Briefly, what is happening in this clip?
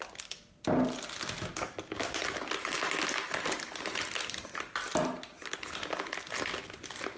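Plastic packaging crinkling and rustling as bags and inflatable air-column wrapping are handled.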